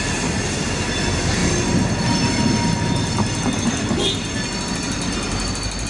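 EMD GP38 diesel-electric locomotive, a two-stroke V16, rumbling at low speed as it pulls a single tank car, with steady high-pitched wheel squeal from the rails.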